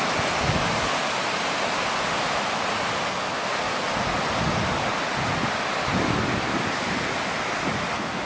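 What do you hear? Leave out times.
Ocean surf breaking, a steady rush of whitewater.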